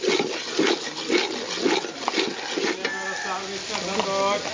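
A flat metal spatula scraping and stirring spice paste frying in oil in a large aluminium pot. It makes a scrape about twice a second over a steady sizzle.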